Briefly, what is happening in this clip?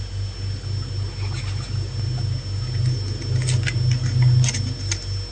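Plastic baking soda shaker jar being handled.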